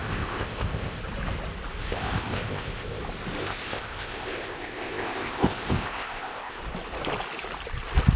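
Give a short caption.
Wind rumbling on the microphone over small waves washing onto a sandy beach.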